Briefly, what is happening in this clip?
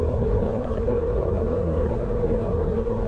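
Yamaha R7's parallel-twin engine through a TOCE full-system exhaust, running under way at a steady pitch.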